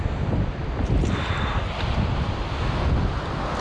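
Wind buffeting the microphone in a steady low rumble, with the wash of breaking surf behind it.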